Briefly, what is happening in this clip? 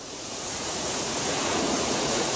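Sea surf.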